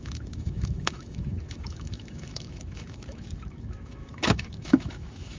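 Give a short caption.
Wet gillnet being hauled by hand over the side of a small boat, with water trickling and dripping off the mesh over a low rumble. A few sharp knocks on the hull.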